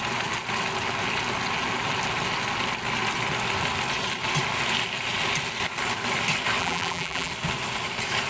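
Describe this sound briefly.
Vegetables frying in oil in a wok with a steady hiss, with spatula stirring and scraping against the pan in the last part.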